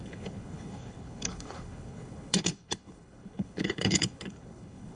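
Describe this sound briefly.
Small metallic clicks, clinks and scrapes of hand tools as the nut is threaded back onto a key machine brush motor's arbor and tightened down, with locking pliers holding the shaft and a wrench on the nut.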